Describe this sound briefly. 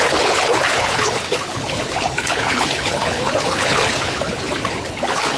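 Small waves splashing and lapping against the rocks of a lake shore, in uneven surges.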